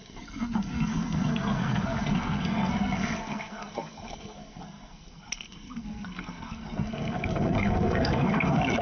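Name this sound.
diver bubbles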